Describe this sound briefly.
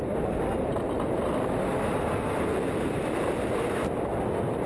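Steady, even rush of airflow over a frame-mounted camera's microphone in hang glider flight: loud, unbroken wind noise.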